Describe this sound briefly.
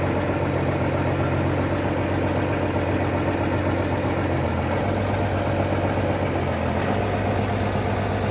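Small truck's engine idling steadily.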